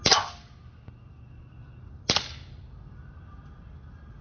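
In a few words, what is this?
BB pistol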